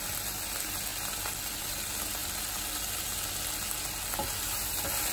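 Vegetables sizzling in a hot nonstick wok as they are stirred with a spatula: a steady frying hiss.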